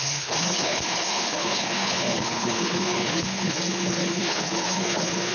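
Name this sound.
string trimmer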